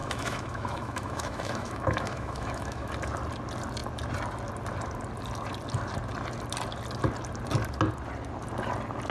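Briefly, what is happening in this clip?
Crushed tomatoes going into a hot pot of browned minced beef and onions.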